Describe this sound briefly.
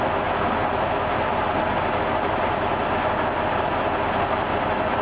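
Brossel railcar's diesel engine idling while the vehicle stands still, a steady, even mechanical noise that does not rise or fall.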